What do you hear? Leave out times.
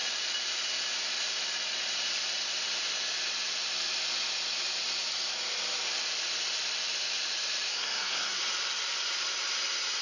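Belt grinder running with its abrasive belt grinding the edge of a steel knife blank cut from an old saw blade, a steady grinding noise over the motor's hum.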